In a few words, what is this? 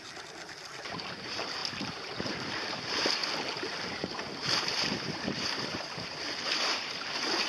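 wind and water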